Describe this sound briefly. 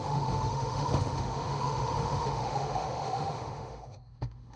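Sun Joe MJ502M manual reel mower pushed across pavement.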